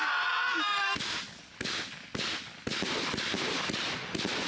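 A person yells briefly, then a consumer firework battery fires: a few sharp bangs about half a second apart, followed by dense, continuous crackling from the bursting stars.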